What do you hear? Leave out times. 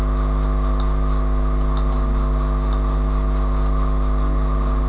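Steady electrical hum of the recording setup, several fixed tones with a low rumble and hiss beneath, with faint scattered clicks of a computer mouse.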